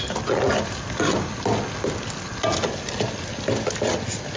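A metal ladle stirring thick sambar in a metal pot, with irregular knocks and scrapes against the pot about every half second over the sound of the simmering gravy.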